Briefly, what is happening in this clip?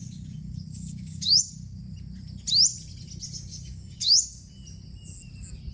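Sunbird calling.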